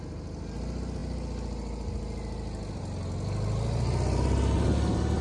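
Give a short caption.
1958 Volkswagen Beetle's air-cooled flat-four engine running at idle, its note rising and falling with light revs several times.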